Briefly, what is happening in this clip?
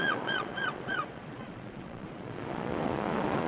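Sea waves breaking and washing up a sand beach in four slow swells.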